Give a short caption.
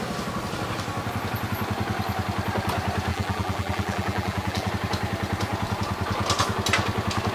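A small motorcycle engine running with an even pulse as it rides up and stops.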